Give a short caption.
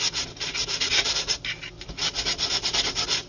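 Sandpaper rubbing along the edges of a thin plastic strip cut from a document folder, sanding it smooth.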